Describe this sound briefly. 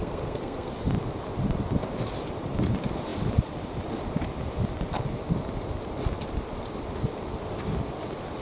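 Loose potting compost rustling and crumbling as gloved hands sift through it in a metal wheelbarrow.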